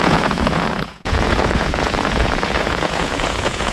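Heavy rain falling steadily, heard from under an open umbrella. The sound drops out briefly about a second in, then the steady rain carries on.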